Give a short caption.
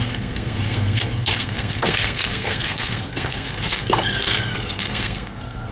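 Sheets of sandpaper rustling and crackling as they are handled and lifted off a wooden board.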